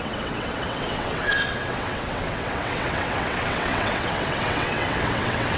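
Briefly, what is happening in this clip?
Steady outdoor noise, an even hiss.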